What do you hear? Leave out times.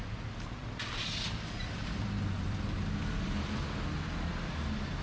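Road traffic: a motor vehicle's engine running close by.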